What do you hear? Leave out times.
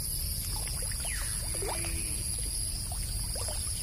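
Fish taking feed at a pond's surface.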